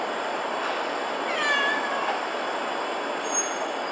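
A cat meowing once, about one and a half seconds in: a short call that falls in pitch, over a faint steady hiss.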